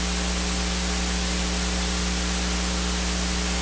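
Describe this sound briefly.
Steady electrical mains hum with a faint hiss behind it.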